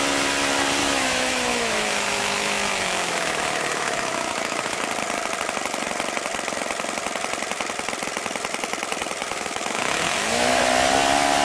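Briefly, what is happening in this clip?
OS FS-95V four-stroke glow model aircraft engine turning a 14x6 propeller on its first run after a rebuild.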